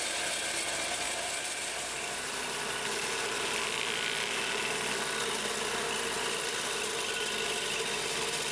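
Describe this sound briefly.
Vermeer stump grinder running steadily.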